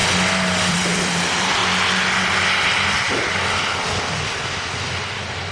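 Car engine running with a steady note over the hiss of tyres on a wet road, fading away as the car drives off.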